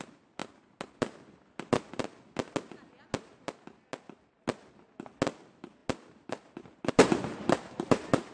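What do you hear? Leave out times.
Aerial fireworks going off overhead.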